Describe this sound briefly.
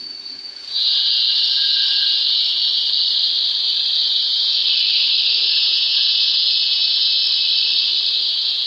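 Cauliflower, potato and tomato pieces sizzling steadily in a hot pan.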